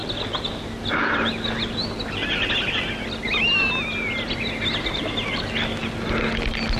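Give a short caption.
Swamp ambience of many bird calls and chirps.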